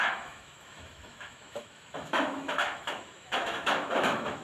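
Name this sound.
knocks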